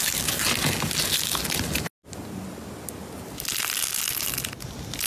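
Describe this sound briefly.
Hands squeezing and pressing slime.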